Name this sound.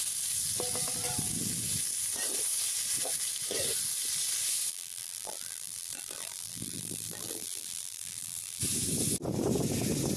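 frying pork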